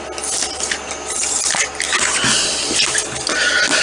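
Trading cards and clear soft plastic card sleeves being handled: faint plastic rustling with a few sharp clicks as a card is slipped into a sleeve and stacked with other sleeved cards.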